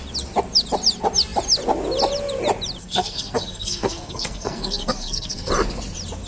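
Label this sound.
chicken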